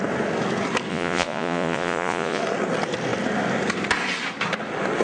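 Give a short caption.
Skateboard wheels rolling loudly over a smooth concrete floor, with several sharp wooden clacks of the board along the way.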